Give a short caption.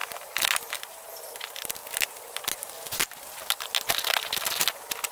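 Small screwdriver working the screws out of a desktop hard drive's metal cover: irregular clicks, light metal taps and scrapes as the drive is turned and handled.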